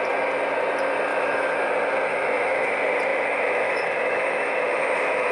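Several three-rail O gauge model trains running at once: a steady, loud whir and rumble of locomotive motors and wheels on the track.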